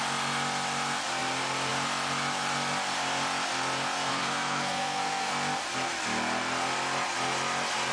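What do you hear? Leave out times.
C6 Chevrolet Corvette's V8 held at high revs in a power-brake burnout, rear tyres spinning on concrete.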